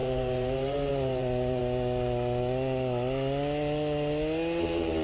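Stihl chainsaw running at full throttle, cutting through a maple burl log. The engine note holds steady and wavers slightly as the chain bites into the wood.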